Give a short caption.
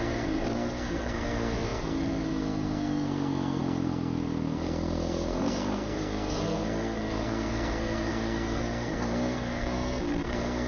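Kawasaki KX450F (2018) single-cylinder four-stroke dirt bike engine under throttle during a wheelie. Its pitch climbs and drops several times as it revs and shifts gears.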